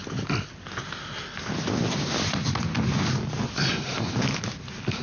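Soft rustling of clothing and a few faint clicks as someone shifts in a chair.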